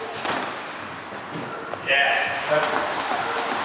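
Skipping rope slapping the gym floor in a steady run of light clicks, with a voice calling out over it in the second half.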